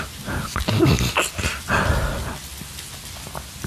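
A man's breaths and breathy laughs close to the microphone, with a few faint mouth clicks. There are several short bursts in the first two seconds, then quieter breathing.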